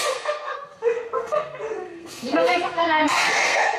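Several people talking excitedly and laughing over one another, with a sharp smack right at the start.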